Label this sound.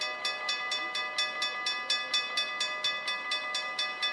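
level crossing bell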